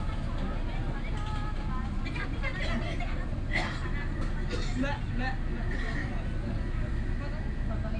Tamsui District, New Taipei City - Tamsui Line (Taipei Metro)
from Zhuwei Station to Tamsui Station, Binaural recordings, Zoom H6+ Soundman OKM II